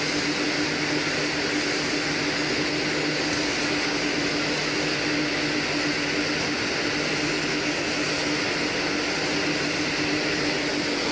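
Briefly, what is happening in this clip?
Palm date paste grinding machine running steadily with a constant motor hum and whir.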